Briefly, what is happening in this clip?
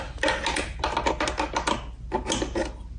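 Hand-turned Allen key and screw clicking and rattling as a screw is tightened into a go-kart's plastic frame.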